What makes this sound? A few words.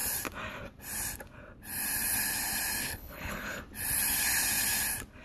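blowing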